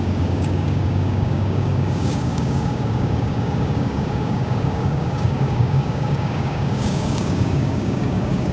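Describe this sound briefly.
A car's engine and road noise heard from inside the cabin while driving.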